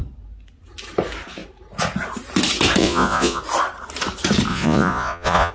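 A Boston terrier scuffling with a window-cleaning squeegee: a short sharp knock, then a rapid, irregular run of the dog's noisy breathing and scuffling sounds against the squeegee and floor.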